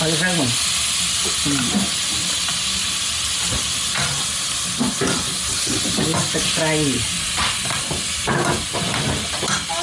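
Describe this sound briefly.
Chopped raw meat sizzling in oil in a frying pan as it is stirred with a spatula.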